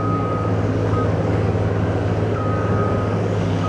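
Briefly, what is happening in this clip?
Caterpillar excavator's diesel engine running steadily.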